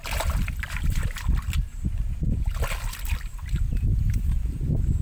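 Hands groping and splashing in shallow muddy water, with irregular wet sloshes and a couple of brighter splashes.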